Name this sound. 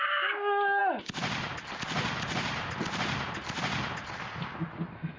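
bangs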